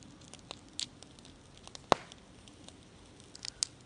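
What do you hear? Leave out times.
Walnuts being shelled by hand: scattered sharp cracks and snaps as the husks are peeled and the shells pried apart, with softer crumbling between.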